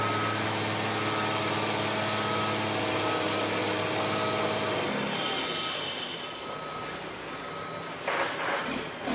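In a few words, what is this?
truck engine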